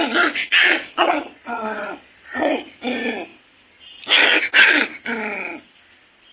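Puppy barking repeatedly in a run of about nine short barks. The loudest come about a second in and again about four and a half seconds in, and the barking stops about six seconds in.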